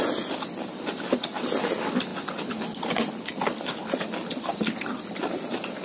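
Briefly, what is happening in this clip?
Close-up eating sounds: instant noodles being slurped and food chewed, with scattered light clicks and taps of forks against bowls and plates.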